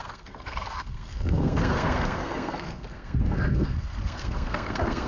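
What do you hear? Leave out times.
Downhill mountain bike rolling down a rocky dirt trail: tyres crunching over dirt and rock and the bike rattling.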